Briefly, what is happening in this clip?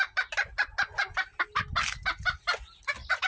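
Chickens clucking in a fast, unbroken chatter.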